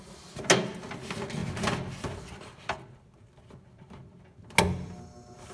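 Thick power cords being handled and plugged into a power strip, with four sharp plastic clicks and knocks; the loudest comes about four and a half seconds in, over rustling cable noise.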